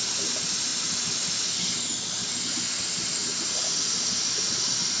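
Steady hiss of compressed air flowing through a tire inflator into a motorcycle inner tube, inflating it to seat the tire beads on the rim.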